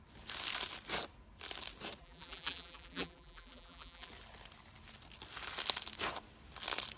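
Thick, fluffy green slime being squeezed, folded and pulled apart by hand, giving crackly, crunchy crinkling in short bursts with quiet gaps.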